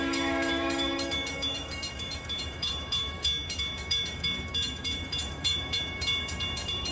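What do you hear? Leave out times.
Railroad crossing bell ringing steadily in quick, regular strikes, while an approaching freight locomotive sounds its air horn.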